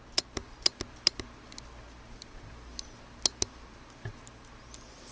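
Light, sharp clicks and ticks from the camera being handled while it is reframed and zoomed in, a few in quick succession in the first second and a pair about three and a half seconds in, over a faint steady hiss.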